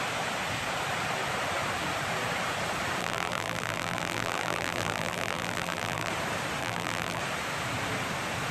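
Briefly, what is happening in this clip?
Stream water pouring over a low, sloping concrete weir in a shallow sheet: a steady, even rush of water.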